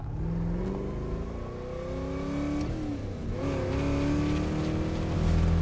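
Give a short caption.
A 1970 Chevrolet Chevelle SS's V8 engine revving hard, its pitch climbing in several rising sweeps as it accelerates through the gears.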